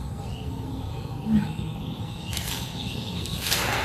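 A low background hum, then near the end a corded heat gun comes on and runs with a steady blowing noise as it is passed over the wet resin.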